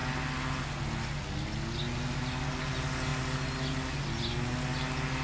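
Tour shuttle bus engine idling steadily, a constant low hum with a slightly wavering pitch.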